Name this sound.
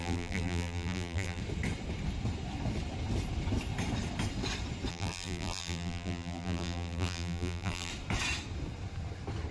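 train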